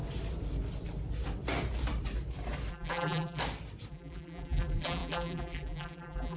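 Tarot cards being shuffled and handled by hand: a few soft, short swishes and taps spaced a second or two apart, over a faint low hum.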